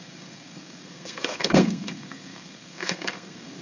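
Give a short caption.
Hard plastic case of a Matchbox Auto Center pop-up playset being handled and opened.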